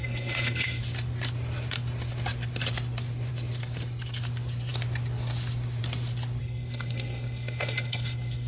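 Yellow paper being handled and folded on a table: light rustling with scattered crisp taps and crinkles as it is creased and pressed flat, the sharpest about half a second in and another near the end. A steady low hum runs underneath.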